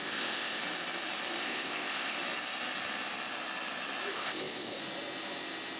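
Robotic welding arc on a motorcycle fuel tank, hissing steadily and cutting off suddenly about four seconds in, over the steady hum of factory machinery.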